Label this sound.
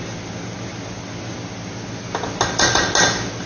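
measuring cup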